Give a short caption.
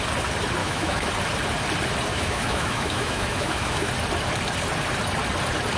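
Shallow forest stream flowing and trickling over rocks, a steady rush of water.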